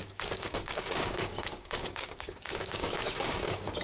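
A rapid, irregular run of light clicks and crackles, with a faint low hum underneath.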